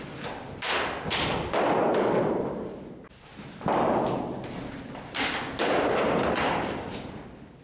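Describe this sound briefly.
Thuds and slaps of empty-hand strikes, blocks and footwork against a stick-wielding opponent during sparring.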